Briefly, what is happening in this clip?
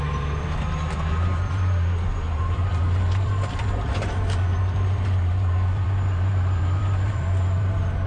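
Caterpillar D10T bulldozer's C27 V12 diesel engine running steadily under load, heard from inside the cab. Scattered short knocks and clanks from the tracks and blade working through dirt and rock come over the engine.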